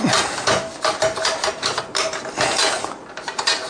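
Metal clicks and rattles from a Nobex mitre saw's frame as its blade tension is adjusted by hand: an irregular run of light clicks, several a second.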